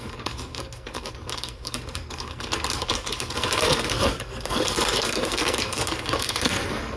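Crinkling and rustling with quick fine ticks as shredded cheese is handled and scattered over the dip, swelling and easing off twice.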